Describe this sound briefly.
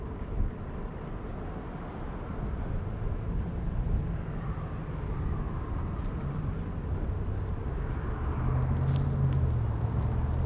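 Wind on the microphone and tyre noise of a bicycle on the move.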